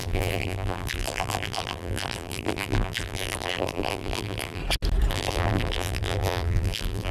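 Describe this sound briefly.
Close-miked eating: biting, crunching and chewing of food by hand, with many wet mouth clicks.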